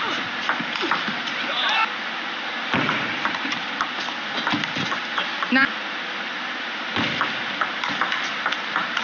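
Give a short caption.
Table tennis rally: a table tennis ball making sharp, irregular clicks as it is struck by the paddles and bounces on the table, over a steady background hum of the hall.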